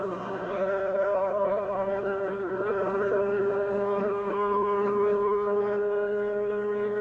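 Sydney 'wooden' Bradfield electric motor car running under way, its traction motors and gears giving a steady multi-tone whine that rises slowly in pitch as the train picks up speed.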